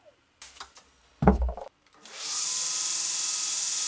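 A few light clicks and a thud of metal parts on a wooden bench, then a belt grinder starts running with a steady hiss as a rusty pistol barrel is held against its belt.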